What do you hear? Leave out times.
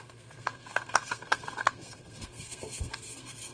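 Suppressed Y&P MK23 green-gas airsoft pistol firing, with BBs striking a paper target. The sharp cracks come singly.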